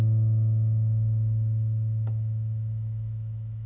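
Andrea Tacchi classical guitar's final chord ringing on and slowly dying away, its low bass note lasting longest. A faint click about two seconds in.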